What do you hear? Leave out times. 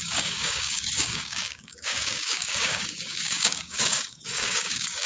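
A hand in a plastic glove mixing rice noodles with fried toppings in a steel plate. The plastic crinkles and the noodles rustle in continuous strokes, with a few short pauses.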